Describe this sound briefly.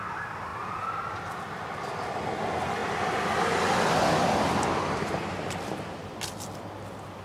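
Emergency vehicles on call passing close one after another with sirens sounding.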